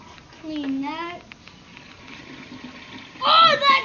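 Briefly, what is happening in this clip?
A child's voice making wordless sounds.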